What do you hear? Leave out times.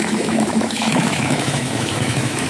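Water in a pool trickling and splashing: a steady wash of many small splashes.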